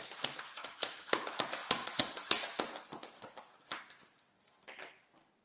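A deck of tarot cards being shuffled by hand: a quick run of card clicks and taps for about four seconds, then a few scattered ones.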